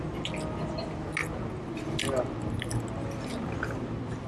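A person chewing food with the mouth closed, quietly, with faint wet mouth clicks and a sharper click about one and a half seconds in, over a faint steady low hum.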